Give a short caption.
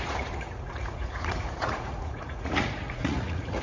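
A cleaning rag being washed out by hand in water, with irregular splashes, trickles and drips.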